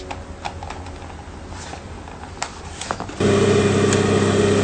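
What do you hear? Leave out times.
A few light clicks.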